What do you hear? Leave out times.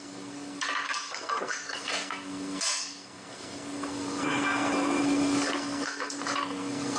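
Half-inch ratchet on an E12 Torx socket, with a steel jack handle slid over it as a cheater bar, clicking and clanking as the cylinder head bolts of a BMW S52 engine are cracked loose. Bursts of sharp metallic clicks and clinks.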